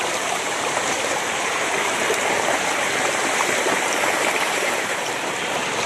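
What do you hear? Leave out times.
Shallow river flowing fast over stones.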